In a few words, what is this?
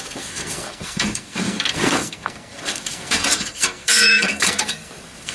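handling noise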